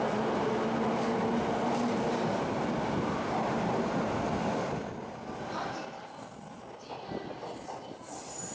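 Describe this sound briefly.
JR 485 series electric train departing and accelerating past on the platform: loud, steady rolling noise with a whine slowly rising in pitch as it gathers speed.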